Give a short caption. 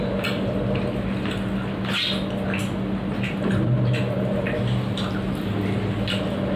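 Wet mouth sounds of someone eating rice and fish by hand: scattered chewing and lip-smacking clicks.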